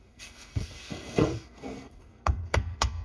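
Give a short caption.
A screwdriver scraping and prying inside a sawn PVC drain fitting.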